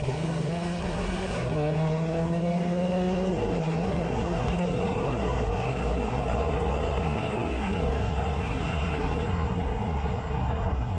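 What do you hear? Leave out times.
Supercharged 5.0 Coyote V8 of a 2019 Ford F150 at full throttle in a drag-strip pass, heard from inside the truck.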